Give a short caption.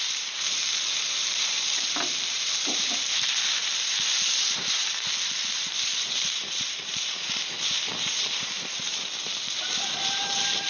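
Chicken patties sizzling in hot oil in a nonstick frying pan over a gas burner, a steady hiss.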